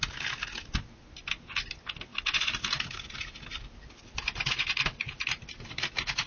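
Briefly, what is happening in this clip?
Hard 3D-printed plastic parts of an airsoft rifle stock being handled and pressed together.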